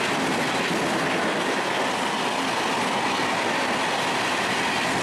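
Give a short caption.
Passenger coaches of an express train running past at speed close by.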